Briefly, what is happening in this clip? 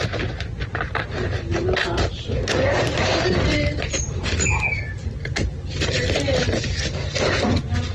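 Small scissors snipping through a sheet of notebook paper: a run of faint short snips with paper rustling between them.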